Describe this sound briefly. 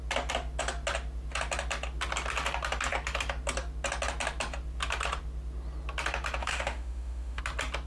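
Typing on a computer keyboard: rapid runs of key clicks in bursts, with brief pauses between them, over a faint steady low hum.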